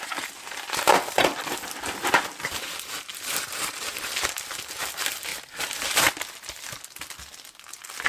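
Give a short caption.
Clear plastic blister packaging of a replacement Zune battery crinkling and crackling as it is handled, with a few sharp loud cracks.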